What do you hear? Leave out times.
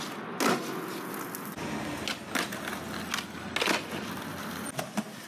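Skateboard wheels rolling on concrete and asphalt, punctuated by many sharp cracks of the board's tail popping and the board slapping down on landings.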